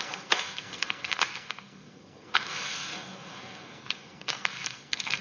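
Thin plastic wrapping of a small surprise-egg toy crinkling and tearing as it is opened by hand: two spells of sharp crackles with a longer rasp between them, about two and a half seconds in.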